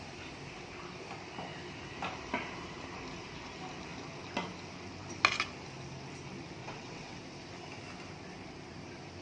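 Oil sizzling steadily as whole bananas fry in a kadai. A handful of sharp metal clinks from a slotted spoon against the pan and plate come through it, the loudest about five seconds in.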